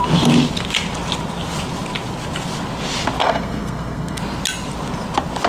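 Scattered sharp clicks and taps of an NVMe SSD's small retail box being handled and opened by hand. The loudest are about three and a half and nearly four and a half seconds in.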